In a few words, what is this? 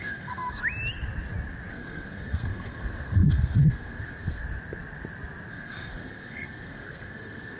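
insects and birds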